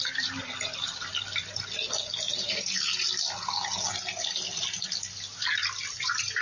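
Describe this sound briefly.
Kitchen tap running onto whole fish and a plastic plate in a stainless steel sink, the water splashing and changing as hands rub and turn the fish to rinse them.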